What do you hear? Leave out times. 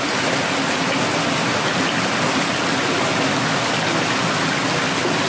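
Steady rush of water flowing through a fish grader and counter's hoses and pouring out of a flexible hose into a perforated basket over a bucket.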